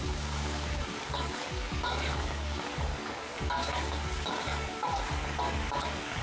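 Blue crabs with ginger and garlic sizzling in a stainless-steel wok as a spatula stirs and turns them, with several sharp scrapes and knocks of the spatula against the pan.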